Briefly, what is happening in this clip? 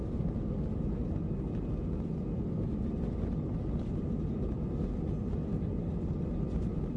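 Steady jet-engine rumble of an Airbus A320 rolling on the ground, heard inside the cabin, with a thin steady whine above it and no build-up in power.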